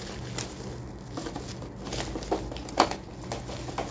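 Clear plastic bag crinkling and rustling as it is worked off a boxed humidifier, with a sharper crackle about three seconds in.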